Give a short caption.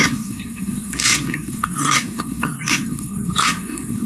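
Cucumber being bitten and chewed.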